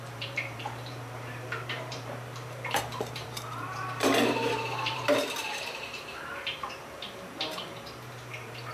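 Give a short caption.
Kitchenware clinking and knocking as food is handled by hand in a bowl of water.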